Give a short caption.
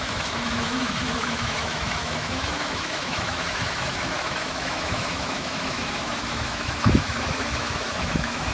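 Steady outdoor background noise, an even soft rushing hiss.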